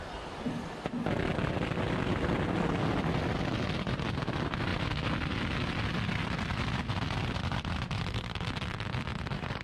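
A long string of firecrackers going off in a dense, continuous crackle of rapid small bangs, starting about half a second in, with crowd voices underneath.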